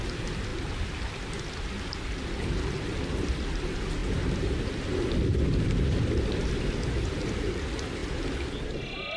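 Thunderstorm: steady rain falling with a low, rolling rumble of thunder that swells loudest about five and a half seconds in.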